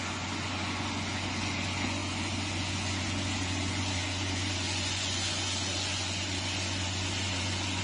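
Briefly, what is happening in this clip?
Horizontal centrifugal plastic dryer running steadily while drying crushed, washed PET bottle flakes: a constant low hum under an even hiss.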